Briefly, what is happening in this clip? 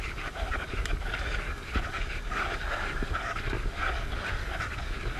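Cyclist breathing hard while pedalling, over a steady rumble of wind and tyres on the road.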